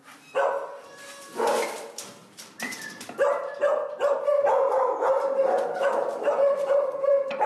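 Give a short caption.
A pit bull vocalizing.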